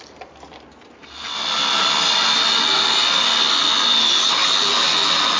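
Angle grinder cutting through a rusty steel beam. It comes in about a second in and then runs steadily as a loud, high-pitched whine with a rasping grind.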